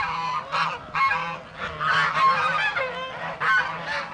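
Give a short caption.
A flock of white domestic geese honking continuously, many overlapping calls.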